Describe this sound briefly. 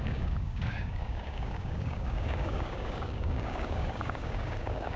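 Mountain bike riding along a dirt trail: steady wind rumble on the microphone over the tyres' rolling noise, with small rattles and clicks from the bike throughout.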